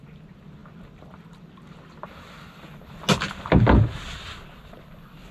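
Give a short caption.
Knocks and clatter of things being handled on a boat.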